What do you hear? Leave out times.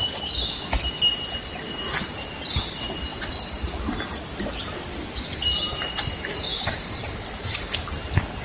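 Birds calling.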